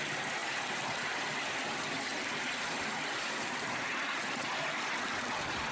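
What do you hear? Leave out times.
A 5-inch gauge GWR 61XX class coal-fired live steam locomotive running along the track, heard as a steady rushing noise from its exhaust and its wheels on the rails, with a faint steady high tone.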